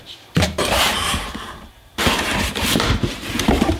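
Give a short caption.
A shrink-wrapped laptop box being handled and shifted on a wooden desk: irregular rubbing, rustling and thunks of the box against the wood and against hands.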